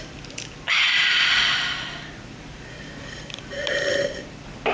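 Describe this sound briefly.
A woman sniffing at a glass of red wine with her nose in the glass: a longer sniff.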